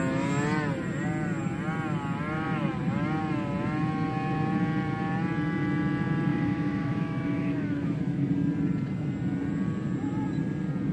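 Mini Funtana radio-controlled model plane's motor and propeller whining in flight, the pitch swinging up and down several times, then holding steady before dropping away about eight seconds in.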